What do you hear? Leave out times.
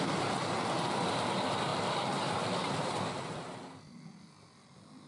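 Hornby Dublo 00-gauge model trains running on loose-laid metal track, a steady rattling of wheels on rail that changes as different trains pass.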